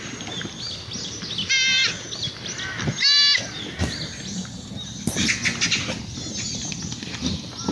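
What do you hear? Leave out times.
Goats bleating.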